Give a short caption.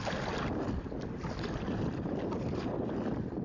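Wind buffeting the microphone on a moving sea kayak's deck, a loud low rumble, with water rushing and splashing along the hull in repeated swishes as the kayak runs before a following wind.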